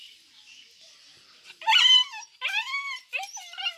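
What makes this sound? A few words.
dog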